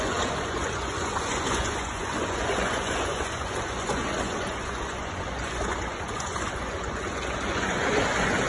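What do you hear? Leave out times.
Sea water washing and sloshing among shoreline boulders, a steady rushing wash.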